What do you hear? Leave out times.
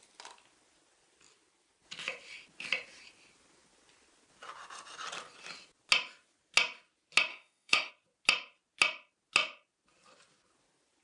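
Kitchen utensils knocking.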